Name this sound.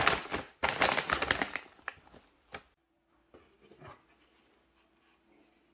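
nylon fabric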